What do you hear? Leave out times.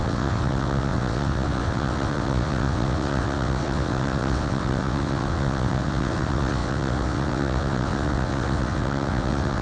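Typhoon-force wind and driving rain: a loud, steady rushing roar that does not let up.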